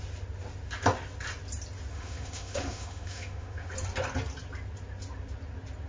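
A few light kitchen taps and drip-like clicks, the sharpest about a second in and a small cluster near the end, over a steady low hum.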